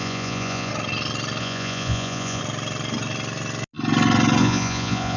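Steady drone of a boat's engine running, with a short break about three and a half seconds in and a louder low rumble for about a second after it.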